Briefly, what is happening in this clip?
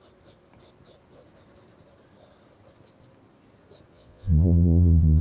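Pencil sketching on lined paper.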